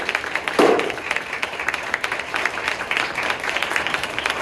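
Small audience applauding steadily after a Kaga lion dance performance, with two sharp, louder strikes at the start, just under a second apart.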